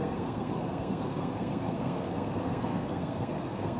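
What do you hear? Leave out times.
Butane torch flame hissing steadily on a burning plastic bottle, with scattered faint crackles.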